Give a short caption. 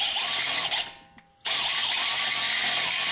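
Power drill driving a 7/8-inch step bit through a metal mounting hole on the Jeep's steering, its motor pitch wavering as the bit bites.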